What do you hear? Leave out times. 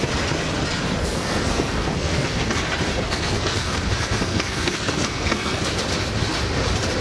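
Freight cars of a Norfolk Southern mixed freight train, covered hoppers and tank cars, rolling past close by: steel wheels clattering on the rails in a loud, steady noise.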